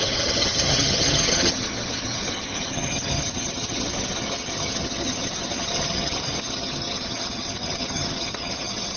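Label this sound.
welding arc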